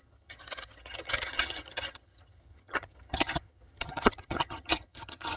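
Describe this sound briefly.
Steel square tubes and bolt-on fittings of a frame jig being handled and fitted together: irregular metal clinks, knocks and scrapes as the base is set onto its legs.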